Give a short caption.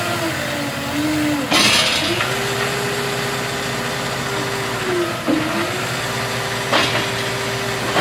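JCB 531-70 telehandler's diesel engine running steadily while the telescopic boom is raised, extended and lowered, its pitch dipping and rising again several times. A few sharp clunks stand out.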